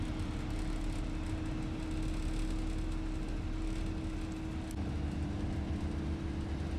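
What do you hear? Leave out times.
Engine drone and road noise of a moving vehicle, heard from on board as it drives along a highway.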